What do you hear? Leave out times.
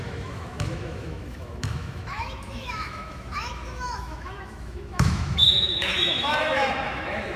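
Basketball bouncing a few times on a gym's hardwood floor as a player dribbles before a free throw.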